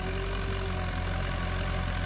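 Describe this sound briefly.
Massey Ferguson 290 tractor's four-cylinder diesel engine running steadily under load while pulling a disc plough through dry soil.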